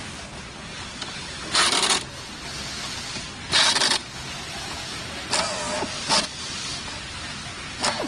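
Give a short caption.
Pneumatic driver run in short bursts, driving bolts into a recliner's metal frame.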